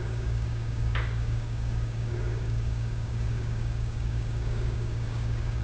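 Steady low electrical hum, with a single sharp slap about a second in from a gloved punch landing on a hanging heavy punching bag.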